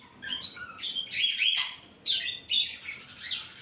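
Indian ringneck parakeets squabbling in a cage: a rapid run of short, sharp chirps and squawks.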